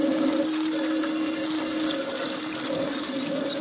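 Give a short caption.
A steady low droning hum with a fainter higher tone above it, under irregular crackling clicks.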